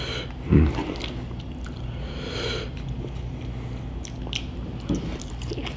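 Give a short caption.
Chewing and wet mouth sounds of a person eating cold noodles and Spam.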